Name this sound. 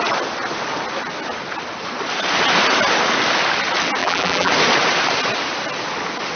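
ocean waves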